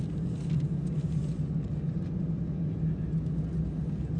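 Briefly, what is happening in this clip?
Airbus A319's hydraulic power transfer unit (the "barking dog") running, heard from inside the cabin as a loud, steady, rough low buzzing drone.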